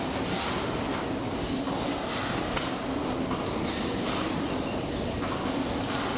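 Continuous loud rumbling and rattling of a full-scale test building and its furnishings and shelving shaking violently on a shake table, driven by a replayed earthquake record, with a steady low hum underneath.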